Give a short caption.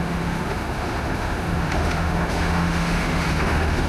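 A motor engine running steadily at a low pitch, over an even hiss.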